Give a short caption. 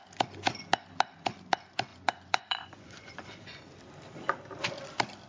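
Stone pestle pounding green chillies and garlic in a stone mortar.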